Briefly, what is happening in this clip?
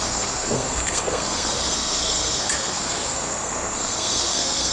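Rainforest insects calling.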